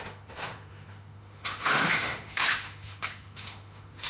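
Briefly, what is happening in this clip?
Small hard plastic toy pieces clicking and clattering at irregular intervals as a miniature toy set is unpacked by hand, with a few longer rustles of packaging.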